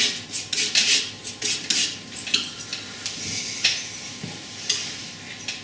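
Flexible painting knife scraping and spreading oil paint on a palette in a series of short, irregular scrapes, mixing a darker shade of the shadow colour.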